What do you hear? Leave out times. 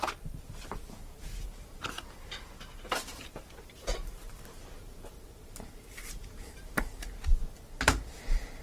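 Scattered light clicks and taps of trading cards being handled and set down on a tabletop.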